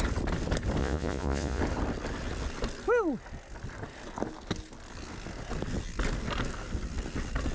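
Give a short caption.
Mountain bike riding down a rough trail over rocks and roots: tyres rattling and knocking with the bike clattering. Wind rushes over the microphone.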